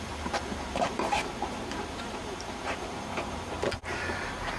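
Tennis ball being struck by rackets and bouncing on the court: sharp knocks at irregular spacing, a quick cluster of them about half a second in and a few sparser ones later.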